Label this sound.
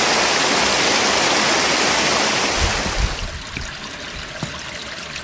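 stream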